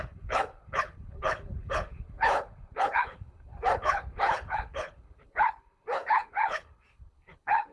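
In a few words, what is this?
dog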